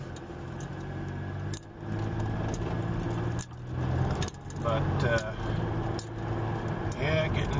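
Inside a moving car: a steady engine and road hum, with frequent light clicks and rattles from inside the cabin.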